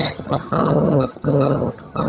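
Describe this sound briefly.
Small dog growling in play while tugging and shaking a toy.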